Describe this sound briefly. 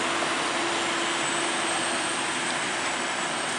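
Heavy truck engine running steadily under load as it hauls a large fishing boat on a trailer, with a steady low drone and a faint high whine over it.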